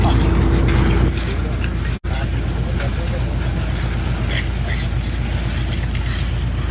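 Concrete mixer truck's diesel engine running steadily as it delivers concrete down its chute into a footing form, a low rumble throughout.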